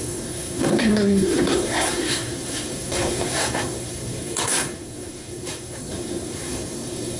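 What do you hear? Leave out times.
A spatula scraping and knocking in a nonstick frying pan, with kitchenware clinking against ceramic bowls and plates as cooked kebabs are dished out, over a light sizzle from the pan.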